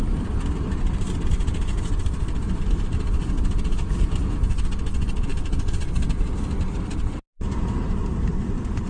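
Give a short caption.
Steady road rumble and engine hum of a car driving along a road, heard from inside the car.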